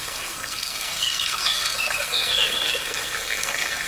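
A small songbird singing a few short whistled notes that rise and fall, starting about a second in, over a faint steady hiss.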